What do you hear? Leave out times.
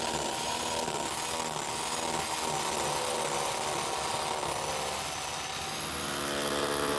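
A power tool running steadily.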